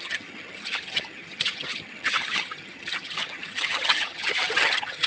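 Shallow water in a flooded rice paddy splashing and sloshing in quick, irregular splashes.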